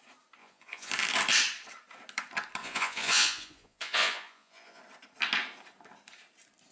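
Toy velcro banana being cut apart with a toy knife: several short rasps of velcro tearing, with wooden pieces knocking and clacking on a wooden cutting board between them.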